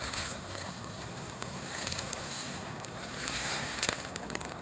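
Log campfire crackling over glowing embers, with scattered small pops, the sharpest about four seconds in.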